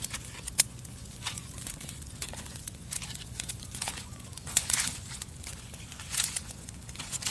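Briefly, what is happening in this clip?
Scattered sharp clicks and snaps.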